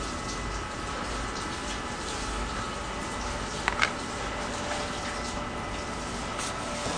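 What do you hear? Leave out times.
Steady hum of bakery equipment with a few light clatters of utensils and cake on a stainless-steel counter.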